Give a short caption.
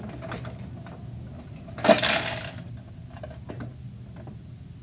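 Plastic Bruder toy garbage truck being handled by hand: scattered light clicks and knocks of its plastic parts.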